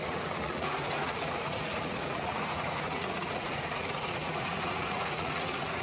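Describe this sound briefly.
Hydrodemolition robot's high-pressure water jet blasting concrete off a bridge deck: a loud, steady rushing noise with a fast, even pulsing texture, unchanging throughout.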